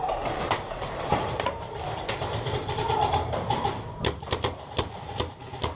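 Paintball markers firing: a scattering of sharp pops, coming faster and louder from about three and a half seconds in.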